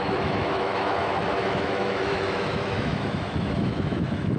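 Airbus A330 twin-jet landing: steady jet-engine whine with a faint high tone slowly falling as it passes, and low rumbling gusts near the end as its main wheels touch down.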